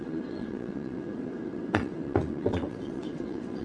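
A spoon knocks sharply against a ceramic bowl three times over about a second, then clicks lightly and quickly as a butter, garlic and oil paste is mixed. Under it runs the steady whir of an air fryer's fan.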